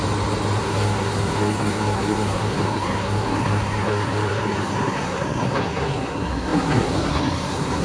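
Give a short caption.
Diesel engines of a BEML BE1000 hydraulic excavator and a crawler bulldozer running under load, a steady low drone.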